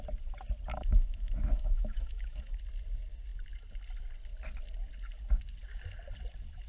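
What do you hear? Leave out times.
Muffled underwater sound picked up through a GoPro Hero 4's waterproof housing: a steady low rumble of moving water with scattered sharp clicks and knocks.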